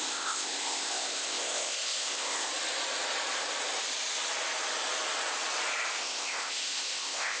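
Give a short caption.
Gravity-feed air spray gun spraying primer: a steady hiss of compressed air and atomised coating.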